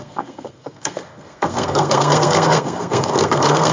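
Domestic electric sewing machine running a straight stitch at steady speed, starting about one and a half seconds in and stopping near the end, after a few light clicks as the fabric is set in place.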